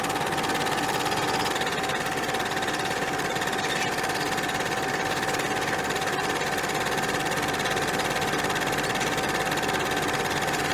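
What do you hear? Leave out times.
A small motor or mechanism running steadily, an even mechanical whir with a constant hum tone that does not change.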